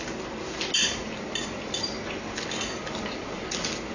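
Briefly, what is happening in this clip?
Metal forks clinking and scraping against ceramic plates as people eat noodles, in short, irregular clicks, two of them louder than the rest.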